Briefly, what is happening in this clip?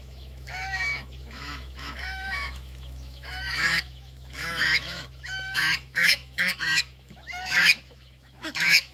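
Domestic geese honking. A few calls come early.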